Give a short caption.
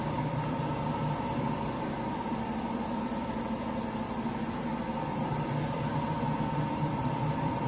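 Speed Queen front-loading washer spinning its drum, a steady hum with several held tones. The load has found its balance and the machine keeps running in spin without being held.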